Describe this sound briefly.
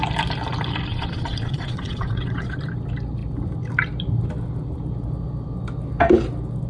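Coffee pouring and trickling through a miniature ceramic toilet as it is flushed, with faint dripping and running liquid throughout. Several sharp clicks and knocks break in.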